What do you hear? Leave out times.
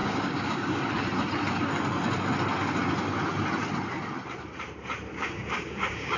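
Rice combine harvester running: a loud, dense mechanical din while it cuts.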